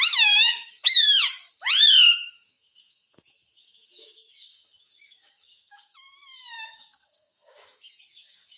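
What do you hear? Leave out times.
Indian ringneck parakeet calling.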